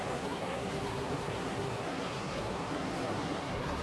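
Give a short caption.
Steady rush of ocean surf breaking on the beach, mixed with wind blowing across the microphone.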